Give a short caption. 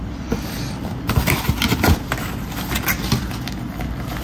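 Light rustling and small taps from a cardboard tea box and a tea bag being handled and dropped into a ceramic mug.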